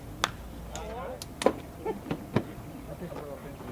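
A pitched baseball popping into the catcher's mitt about half a second in, followed by a few more sharp clicks, the loudest a second later, over faint distant voices of players and spectators.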